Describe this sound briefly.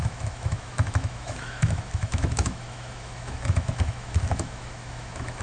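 Computer keyboard typing in short runs of keystrokes with pauses between them, over a steady low hum.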